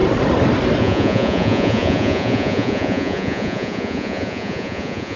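Sea surf: rough waves breaking and washing onto a pebble beach, a steady rushing noise that grows a little quieter near the end.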